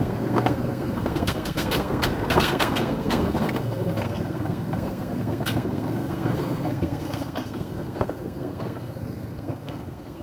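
Alpine coaster sled's wheels rolling along tubular steel rails: a steady rumble with a run of sharp clicks and clacks a couple of seconds in and a few more later, growing quieter over the last few seconds.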